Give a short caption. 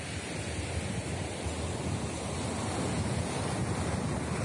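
Ocean surf breaking on a sandy beach.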